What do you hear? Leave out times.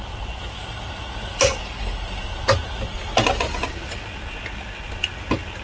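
Scattered light clicks and taps of hands handling a plastic projector case.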